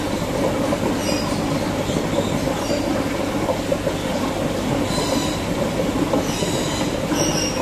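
Aquarium water running and bubbling steadily, with a few short high bird chirps over it every second or two.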